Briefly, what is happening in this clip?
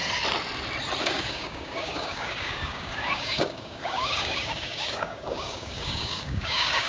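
Brushless motor of a Traxxas Rustler RC truck on a 3S battery, a whine that rises and falls in bursts as the throttle is worked.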